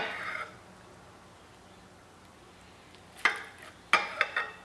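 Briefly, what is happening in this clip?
Ceramic plates and a metal baking pan clattering in several bouts as a baked casserole is turned out.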